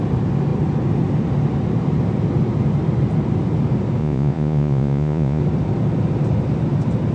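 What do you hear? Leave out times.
Steady cabin noise inside a Boeing 787-9 airliner: an even rumble of engines and airflow, heaviest in the low range, unchanging throughout.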